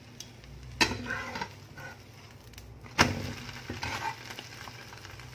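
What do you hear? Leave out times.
A metal spatula clacking and scraping against a flat pan as an egg omelette with a slice of bread fries with a light sizzle. There are about six sharp clacks.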